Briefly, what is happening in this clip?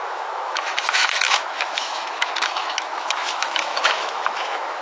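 Steady outdoor hiss.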